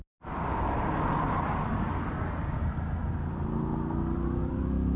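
Road traffic noise: a steady rush of passing vehicles that cuts in after a split-second gap, with a low engine hum building in the second half.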